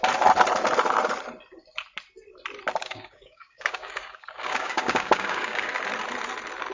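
Plastic toy vehicles scraping and clattering on concrete as they are handled and pushed, in two rattling stretches: one near the start and a longer one from about halfway to the end.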